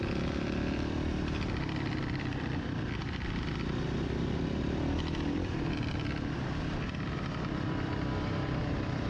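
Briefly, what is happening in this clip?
Motocross dirt-bike engines revving up and down as they race. The sound is steady and loud, with pitch rising and falling through the gears.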